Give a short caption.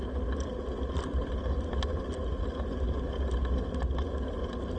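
Ride noise on an SJCAM M20 action camera's built-in microphone as it moves along on a bicycle: a steady low rumble of wind buffeting the microphone, with frequent small clicks and rattles from the mount and the tyres rolling over the paving.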